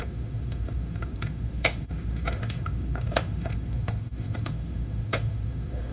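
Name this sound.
label printer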